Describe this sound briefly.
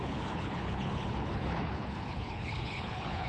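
Go-kart motor heard on board at racing speed.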